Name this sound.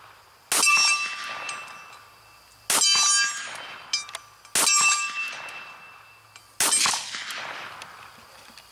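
revolver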